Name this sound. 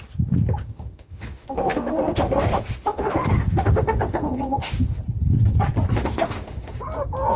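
chicken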